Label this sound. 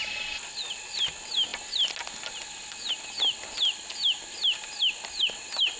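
bird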